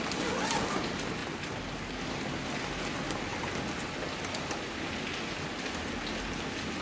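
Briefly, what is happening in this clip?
Steady rain falling, with scattered sharp ticks of single drops.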